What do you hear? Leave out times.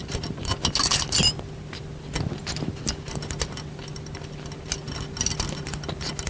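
Scattered metallic clicks and clinks of a wrench on steel hydraulic hose fittings as they are tightened down.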